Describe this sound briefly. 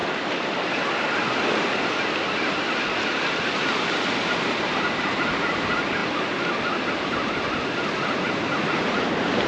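Ocean surf washing onto the beach: a steady rushing wash that swells and eases.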